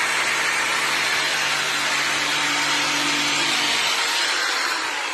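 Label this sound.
machine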